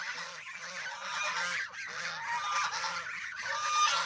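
A flock of white domestic geese honking and calling over one another in a continuous clamour.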